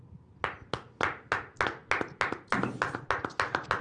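One person clapping hands in a steady rhythm, about a dozen claps at roughly three a second, starting about half a second in.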